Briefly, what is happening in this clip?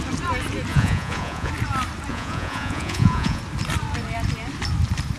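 Running footsteps on a wet asphalt road: quick, repeated footfalls of runners passing close by, with faint spectator voices behind.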